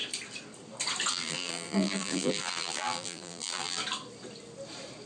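Baby splashing bathwater with her hands in an infant bathtub, a handful of short splashes about one, two and nearly four seconds in, then quiet.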